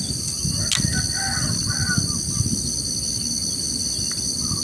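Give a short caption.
Steady high-pitched insect chorus of several even tones, over a low rumble.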